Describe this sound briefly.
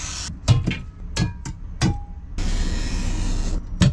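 Oil-fed glass cutter's hardened wheel scoring a sheet of glass along a straightedge.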